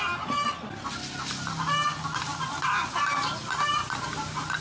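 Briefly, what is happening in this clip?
Chickens clucking repeatedly, over the sizzle of chopped garlic frying in oil in a wok.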